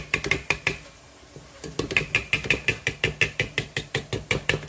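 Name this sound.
sieve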